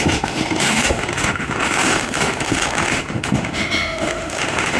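Brown paper mailer bag being torn open and crumpled by hand, with a loud rip about a second in. A short bell-like chime sounds near the end.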